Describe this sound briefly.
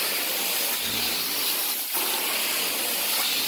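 Carpet-cleaning extraction wand running over pre-sprayed carpet.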